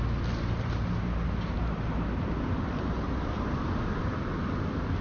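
Steady outdoor rumble of road traffic.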